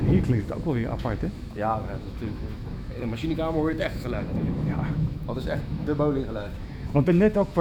zijruimte
site space bowlingcentre
Leiden, The Netherlands, September 2011